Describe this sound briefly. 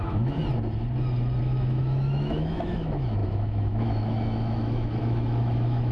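Rally car engine heard from inside the stripped cabin under hard driving.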